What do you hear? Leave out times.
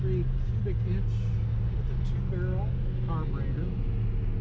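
1967 Plymouth Fury III heard from inside the cabin while driving: a steady low engine drone with road noise.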